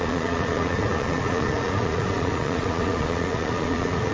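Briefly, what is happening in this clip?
Steady mechanical hum and hiss inside a deep-diving submersible's cabin, with a few faint steady tones over it.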